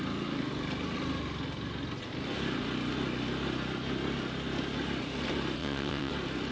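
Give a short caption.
Yamaha FZ motorcycle's single-cylinder engine running while riding slowly over a rough dirt road, with a steady hiss alongside.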